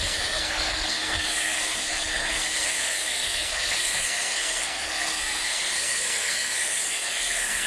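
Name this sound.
pressure washer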